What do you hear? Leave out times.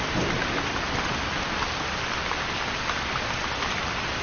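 Steady rain falling throughout a thunderstorm.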